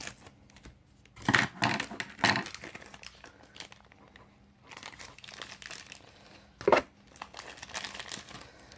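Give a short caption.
Packaging crinkling and rustling as a mail package of trading cards is unwrapped by hand.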